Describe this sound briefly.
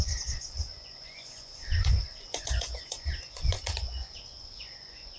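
Insects trilling on one steady high note throughout.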